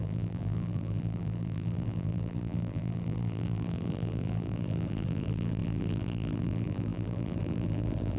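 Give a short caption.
Steady low rumble of a vehicle engine idling, with indistinct voices.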